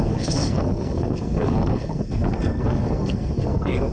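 Wind buffeting a handheld phone's microphone: a loud, uneven low rumble.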